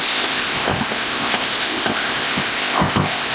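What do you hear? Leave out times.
Loud, steady rushing background noise of an industrial shop floor.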